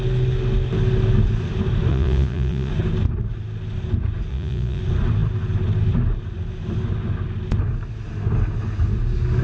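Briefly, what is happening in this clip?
Yamaha 250 hp outboard driving a rigid inflatable boat at speed: a steady low engine drone under loud wind buffeting on the microphone and water rushing past the hull over a light chop.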